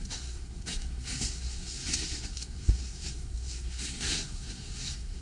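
Footsteps crunching through thin snow and undergrowth, about one to two steps a second, over a steady low rumble on the microphone. One sharper knock comes near the middle.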